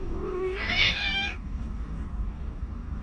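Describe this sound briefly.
A grey cat meowing.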